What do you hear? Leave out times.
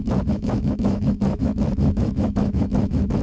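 Fingers scratching, rubbing and gripping a microphone directly, fast and without a break: a loud, dense, rumbling friction noise heavy in the low end.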